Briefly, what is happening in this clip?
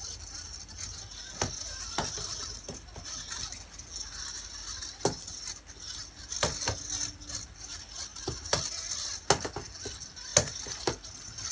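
Sphero robotic balls rolling on a board and knocking irregularly against the wooden frame edges as they collide and change heading, sharp clicks over a steady high whine.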